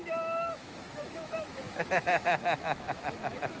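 Fast creek water rushing over rocks, with a short drawn-out vocal call early on and then a burst of rapid laughter over it from about halfway through.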